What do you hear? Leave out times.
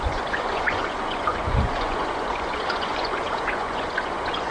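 River water running in a steady rush.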